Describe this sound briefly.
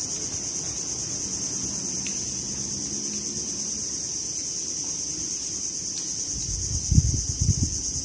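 Steady, unbroken high-pitched chorus of crickets.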